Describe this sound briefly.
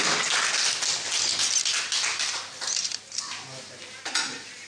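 Chatter of a small group of people in a room.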